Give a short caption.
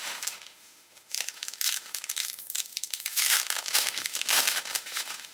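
Foil trading-card booster pack wrapper crinkling as it is torn open and peeled apart by hand.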